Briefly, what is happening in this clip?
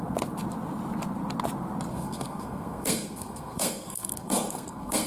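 A hatchet striking and smashing a small plastic pull-back toy car on a carpeted floor.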